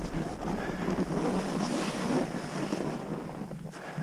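Skis sliding over chopped-up snow, a steady hiss, with wind rushing over the microphone.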